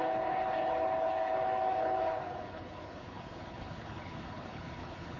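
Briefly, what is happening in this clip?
Locomotive's Nathan K3HA three-chime air horn sounding the grade-crossing signal: long, long, short, long. The last blast drops in pitch as the lead unit passes. Between the blasts the diesel locomotives and train rumble louder as they draw near.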